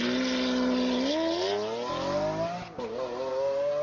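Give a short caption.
Lamborghini Aventador's V12 through a Capristo cat-less straight-pipe exhaust: a steady low drone at cruising revs heard from the cabin, with a few brief sharp sounds.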